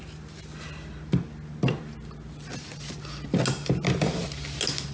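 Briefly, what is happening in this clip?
Light handling sounds of paper and a plastic paper trimmer: a few scattered taps and clicks.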